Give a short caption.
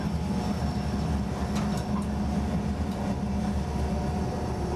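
Diesel railcar's engine idling steadily as the train stands at a station, heard from inside the cab.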